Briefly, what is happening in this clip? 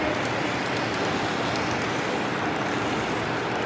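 Model freight train of tank cars and hoppers rolling along the track: a steady rumble of wheels on rails.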